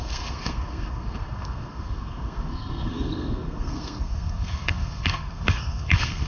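Heavy canvas tent fabric handled and rustled over leaf litter, then four sharp knocks about half a second apart. A man's voice cuts in near the end.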